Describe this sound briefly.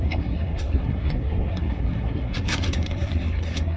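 Steady low hum of an idling vehicle with its air conditioning running, heard from inside the cab. A few short clicks from chewing come through over it.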